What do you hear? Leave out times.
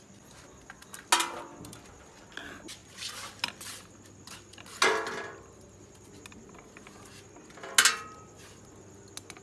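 Long metal tikka skewers clinking and scraping against each other and the grill as they are turned over charcoal. There are scattered light clicks and three louder, ringing clanks.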